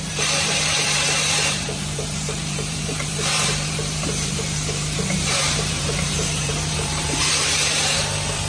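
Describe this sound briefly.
Automatic bolt-and-nut assembly machine running: a steady hum under continuous clattering of its mechanism.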